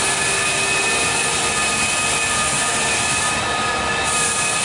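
Floor sanding machine running with a loud, steady whine over a broad hiss; the high hiss dips briefly about three and a half seconds in.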